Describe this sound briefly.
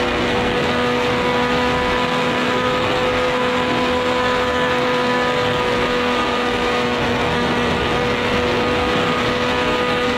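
Model plane's motor and propeller running at a steady, loud whine, close to the onboard microphone.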